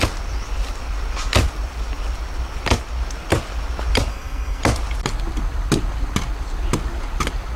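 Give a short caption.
A blade chopping into wood.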